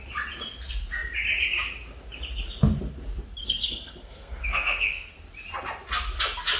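Ducklings peeping, a run of short high chirps that come faster near the end, with one sharp thump about three seconds in.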